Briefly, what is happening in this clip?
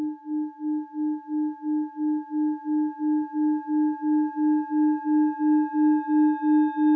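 Singing bowl rubbed around its rim.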